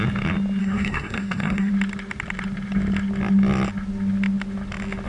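A steady low mechanical hum, like a running engine, with scattered clicks and rustles over it.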